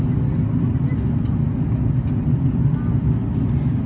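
Steady low rumble inside the cabin of an Airbus A330-322 on approach, the engines and the airflow over the wing with its flaps extended, heard from a window seat over the wing.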